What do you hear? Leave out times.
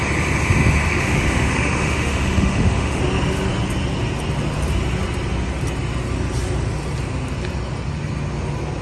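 A truck engine running steadily.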